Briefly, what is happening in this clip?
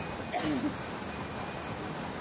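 Fountain water running steadily.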